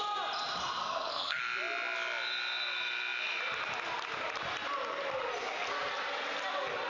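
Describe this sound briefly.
Live indoor basketball game sound: a basketball dribbled on a hardwood gym floor, sneakers squeaking, and players and spectators shouting in the echoing gym.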